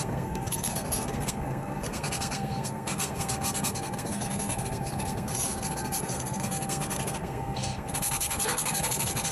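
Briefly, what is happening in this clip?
Marker tip rubbing on sketchbook paper in many short back-and-forth strokes, with brief pauses between strokes, as an area is coloured in.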